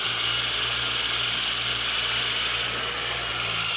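Small electric power tool motor running at a steady whine while chalk is sharpened on it. It is switched off near the end and its pitch falls as it winds down.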